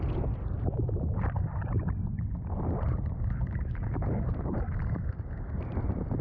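Rushing, spattering whitewater as a surfboard rides a breaking wave, with steady wind rumble on a board-mounted action camera's microphone.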